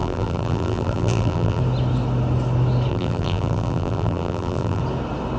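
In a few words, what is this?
machine hum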